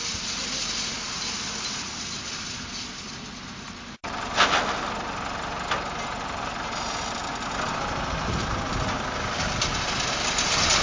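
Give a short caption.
Farm tractor engine running steadily as it pulls a wheel hay rake through cut hay.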